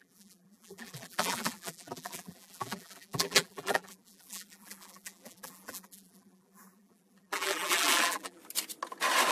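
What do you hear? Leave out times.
Hollow plastic knocks, clicks and scrapes as white PVC hydroponic channels are handled and fitted onto plastic shelving, with a faint steady hum underneath.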